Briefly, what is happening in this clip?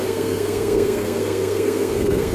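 Long cotton wick making machine running with a steady motor hum, with a few light clicks and knocks scattered through.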